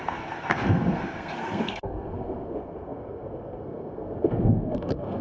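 Water splashing in a creek swimming hole over a steady rush of water and wind-like noise on the microphone, with a loud splash about a second in as a jumper hits the water and another heavy splash after about four and a half seconds, the microphone close to the water's surface.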